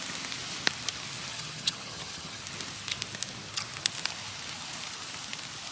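Wood fire crackling, with scattered sharp pops over a steady hiss.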